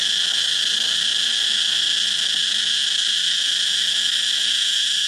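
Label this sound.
cicada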